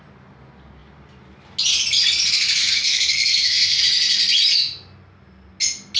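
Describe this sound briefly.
A flock of lovebirds calling: sharp single chirps scattered between long stretches of continuous shrill chattering.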